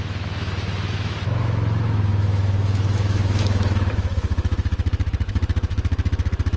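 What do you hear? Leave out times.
Bulldozer engine running steadily, its note shifting a few times.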